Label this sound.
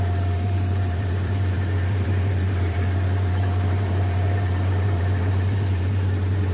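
truck engine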